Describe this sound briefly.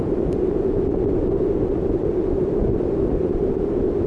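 Steady rumbling noise with a hum-like band in the low-middle range and no speech: the recording's noise floor, with the interview voices missing from the track.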